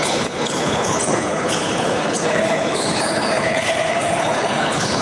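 Basketball being dribbled and bouncing on a gym court while players run, their sneakers on the hardwood, with a steady din of voices in the large hall.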